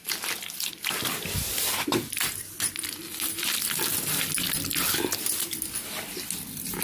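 Wet mud mixed with straw squelching and slapping under a bare hand as it is scooped from a plastic tub and pressed onto a wall, a run of short wet smacks with the sharpest about two and a half seconds in.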